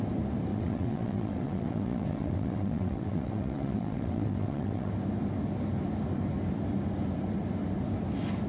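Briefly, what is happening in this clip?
Steady rumble of a car being driven, heard from inside the cabin.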